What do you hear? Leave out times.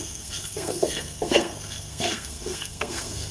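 A spatula scrapes and knocks against a metal pan as fried chicken pieces in masala are stirred, with a steady sizzle of frying underneath.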